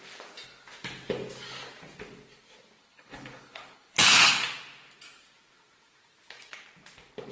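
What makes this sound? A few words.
staple gun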